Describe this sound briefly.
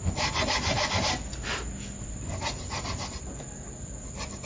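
Hacksaw cutting a small metal part clamped in a vise, in several spells of quick back-and-forth strokes, over a steady high whine.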